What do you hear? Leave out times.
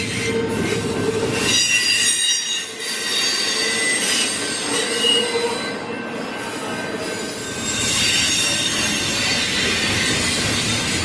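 Norfolk Southern intermodal freight cars rolling past at close range, a continuous rumble of wheels on rail with high squealing from the wheels that comes and goes.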